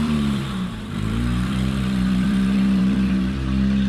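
A rally car's engine held at high revs: the revs dip briefly about a second in, then climb back and hold steady.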